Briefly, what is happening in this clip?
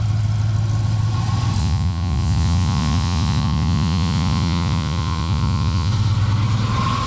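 A motor engine running.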